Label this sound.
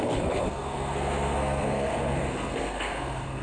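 freight train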